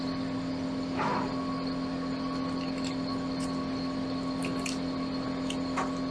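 A steady hum, with a few short crinkles and clicks as aluminium-foil heat shielding is peeled off an iPad Air logic board.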